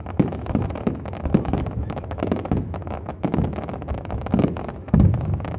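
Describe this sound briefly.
Aerial firework shells bursting in a dense, irregular barrage, bang after bang with crackling in between.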